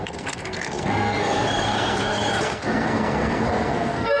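Coins and a can clattering in a drinks vending machine, with the steady noise of a train on the platform. A strong steady pitched tone starts near the end.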